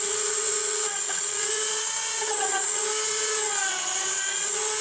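Small handheld rotary tool whining at high speed as it grinds around the edge of a hole in the fibreglass deck from below. Its pitch sags slightly twice as the bit bites in.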